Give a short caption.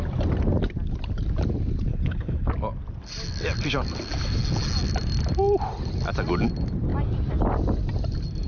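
Wind buffeting the kayak-mounted camera microphone as a steady low rumble, with small waves slapping and knocking against the plastic kayak hull.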